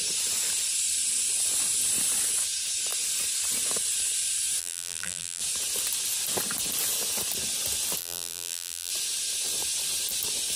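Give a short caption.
Steady high-pitched hiss with scattered light clicks and knocks.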